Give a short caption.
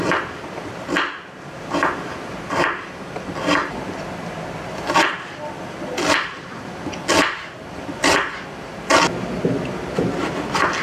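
Kitchen knife slicing shallots, garlic and tomato on a wooden cutting board.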